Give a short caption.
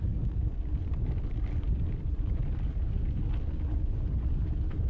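Mountain bike riding a rough dirt trail: a steady low rumble of wind buffeting the microphone and tyres on dirt, with a few sharp clicks and rattles from the bike over bumps.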